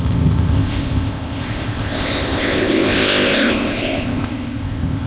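A motor vehicle passing by: its engine and road noise swell to a peak about three seconds in, then fade away.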